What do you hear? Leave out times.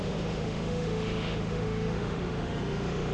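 Sodi RT-8 rental kart's engine running hard onboard at racing speed.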